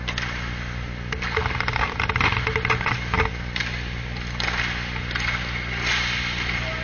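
Inline hockey play: a quick flurry of clicks and clatter from sticks, puck and skates on the rink floor about two seconds in, loudest near the middle, with scattered single clicks and skate noise around it.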